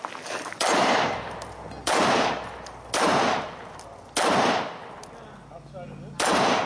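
Semi-automatic pistol fired five times, about a second apart with a longer pause before the fifth shot, each shot trailing a long fading echo.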